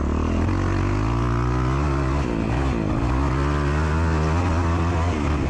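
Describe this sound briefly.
Yamaha YFZ450R quad's single-cylinder four-stroke engine under racing throttle, its pitch climbing and dropping again and again as the rider accelerates, shifts and backs off, heard from on board.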